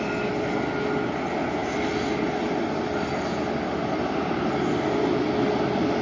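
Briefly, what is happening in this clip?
Jet airliner engines running.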